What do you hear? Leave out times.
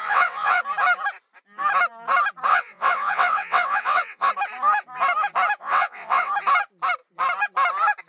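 Hand-held goose calls blown by two or more hunters in quick overlapping runs of short notes, being used to call in ducks.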